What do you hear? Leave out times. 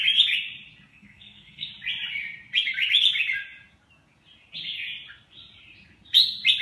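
Red-whiskered bulbul singing in a cage.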